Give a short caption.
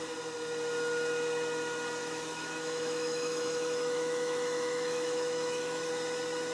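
Benchtop thickness planer running with a steady high motor and cutterhead whine, its loudness swaying slightly as wood strips feed through.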